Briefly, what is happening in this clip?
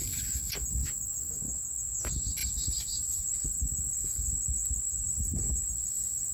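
Crickets singing, one steady high-pitched trill, over the rustle and small bumps of fig leaves brushing and handling noise on the phone's microphone.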